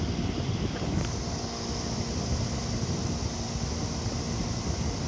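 Steady low rumbling background noise with a hiss over it, with no distinct events.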